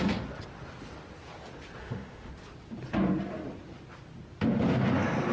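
A white vanity cabinet being pushed into place under a washbasin on a tiled floor: knocks and bumps at the start and about two and a half seconds in, then a longer, louder stretch of scraping and bumping near the end as it goes in under the basin.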